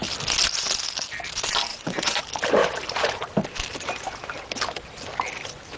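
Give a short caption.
Small waves slapping and sloshing against the side of a boat, with scattered sharp splashes and knocks at irregular intervals.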